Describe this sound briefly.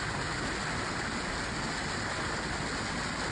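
A 37 hp Bladt diesel driving a sailboat under way, running steadily. In the quieter middle stretch it turns at about 1500 rpm.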